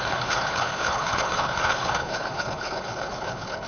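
Hole saw in a milling machine cutting a miter into a chromoly steel bicycle frame tube: a harsh, grating metal-cutting noise over the steady hum of the spindle motor. The cutting is harshest for about the first two seconds, then eases off.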